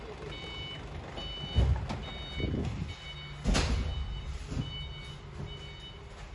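A vehicle reversing alarm beeping over and over, a little faster than once a second, with heavy thuds of cartons being handled in a steel shipping container, the loudest about three and a half seconds in.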